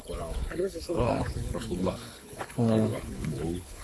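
A man talking in a low, drawn-out voice, with no other sound standing out.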